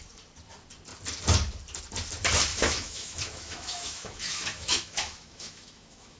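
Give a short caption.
A cardboard shipping box being cut and torn open: packing tape slit and ripped off, and flaps pulled apart, in an irregular run of short rips, scrapes and rustles with a few dull knocks as the box is handled.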